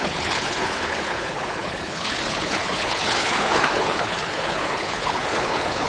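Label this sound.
waves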